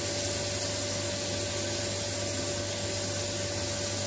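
Water trickling from a watering can onto the hot tip of a forged steel scroll, hissing steadily as the tip is quenched, over a steady low hum.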